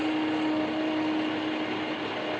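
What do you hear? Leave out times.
International rolloff truck's turbocharged diesel engine running hard while its rear tandem wheels spin in the soft pasture, stuck.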